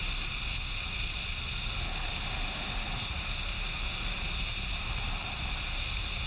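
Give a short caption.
Motorcycle riding at road speed: steady wind rush over the mount-mounted camera mixed with the engine running.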